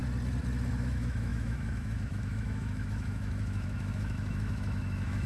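Kawasaki Z1 motorcycle's air-cooled inline-four engine running at a steady idle, loud and close.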